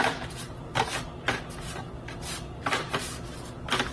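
Pieces of chocolate bar slid and shuffled around on a paper plate by hand, about five short scrapes and taps spread over a few seconds.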